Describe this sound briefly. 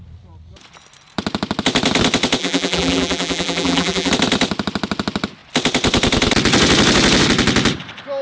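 Belt-fed machine guns, an M249 among them, firing in fully automatic mode.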